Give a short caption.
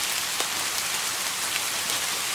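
Steady rain falling.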